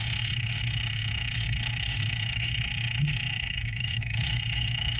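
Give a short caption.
Kingfisher nestlings calling in their earth burrow.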